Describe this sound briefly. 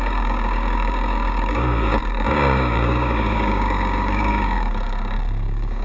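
2002 Honda CR250 two-stroke dirt bike engine.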